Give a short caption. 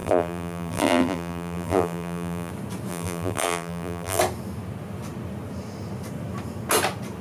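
Handling clicks and knocks as a vinyl record is taken from its sleeve and set on an Audio-Technica turntable's platter.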